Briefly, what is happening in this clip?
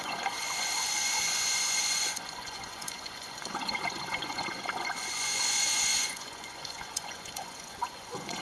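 Scuba diver breathing through a regulator, heard from underwater.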